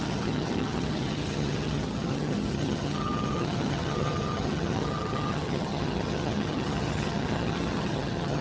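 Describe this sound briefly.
Jet engines of a Boeing 737 Classic freighter running steadily close by, an even rush with a low rumble that swells and eases.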